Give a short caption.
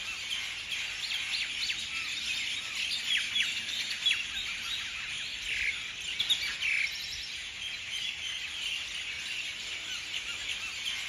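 Many birds chirping continuously in a dense chorus of short high calls, with a few louder bursts of calls now and then.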